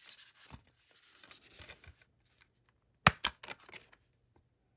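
A paper insert and a Blu-ray steelbook being handled: paper rustling for about two seconds, then two sharp clicks a fraction of a second apart about three seconds in.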